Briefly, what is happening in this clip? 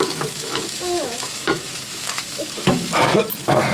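Chopped green onions and bell peppers sizzling and frying in a cast iron skillet on a grill, with many small crackles and pops.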